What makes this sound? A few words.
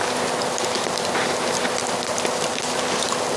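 handling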